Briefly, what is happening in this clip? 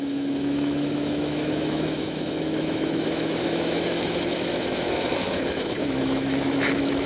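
Spec Racer Ford's engine heard from the cockpit, revving up through the gears on a wet track: the engine note climbs in pitch and drops back at each upshift, several times.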